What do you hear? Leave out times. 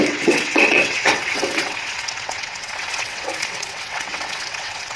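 Stuffed paratha frying in ghee on a hot tawa, a steady fine sizzle.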